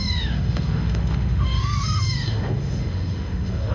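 Young kittens meowing: one meow at the start and another about two seconds in, each rising and then falling in pitch, with a third beginning right at the end. A steady low hum runs underneath.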